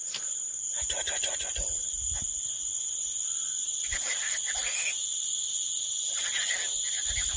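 Forest insects buzzing in a steady, high-pitched chorus at several pitches at once. A few faint low bumps come and go underneath.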